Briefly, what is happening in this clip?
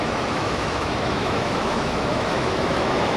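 Steady rushing wash of water from a passing motorboat's wake, mixed with wind noise; no distinct engine note stands out.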